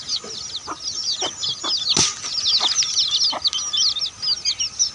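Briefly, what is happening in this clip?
Long-handled digging hoe chopping into dry, hard earth.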